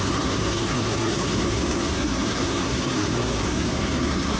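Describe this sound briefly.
Steady outdoor street noise.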